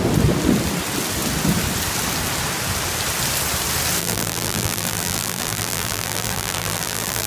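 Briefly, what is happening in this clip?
Steady rain falling on pavement and foliage during a thunderstorm.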